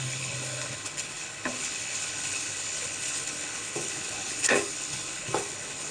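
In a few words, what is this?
frying onions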